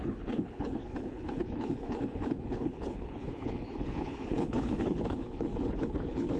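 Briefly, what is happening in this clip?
Wiegand summer bobsled rolling fast down its metal trough.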